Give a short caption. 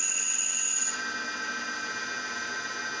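CNC-converted Optimum 180x300 mini lathe running with a steady mechanical whine while turning a white plastic workpiece.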